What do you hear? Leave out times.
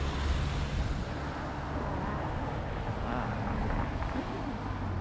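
Road traffic passing close by.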